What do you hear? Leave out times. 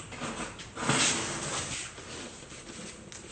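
Large cardboard shipping box being opened and handled: irregular rustling and scraping of cardboard.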